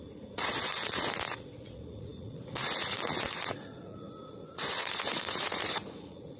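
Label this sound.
welding arc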